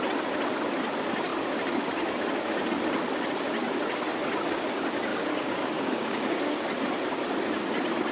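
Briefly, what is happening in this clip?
Steady, even rushing noise with the bass cut away, like a constant hiss of falling water, with a thin high whistle that pulses on and off above it: the sound bed of a subliminal healing-frequency track.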